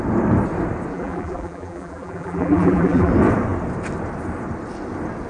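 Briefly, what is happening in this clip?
Erupting volcanic vent fountaining lava.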